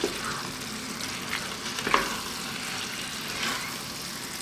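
Spaghetti in a tomato and cream sauce sizzling in a frying pan while two wooden spoons toss and stir it, with a few short scrapes of the spoons against the pan.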